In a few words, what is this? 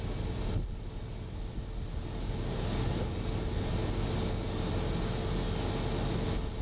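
pickup truck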